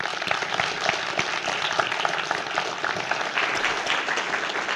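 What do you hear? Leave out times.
A congregation applauding.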